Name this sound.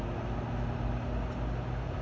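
diesel locomotive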